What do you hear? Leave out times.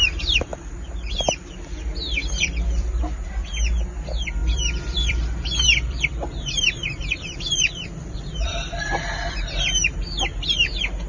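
Chickens: a run of short, high chirps falling in pitch, with clucking calls now and then, over a low rumble.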